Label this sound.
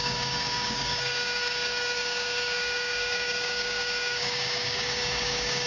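CNC router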